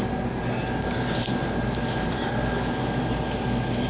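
Steady low machine hum with a faint constant high whine. A few light clinks of cutlery on dishes come about a second in and again midway.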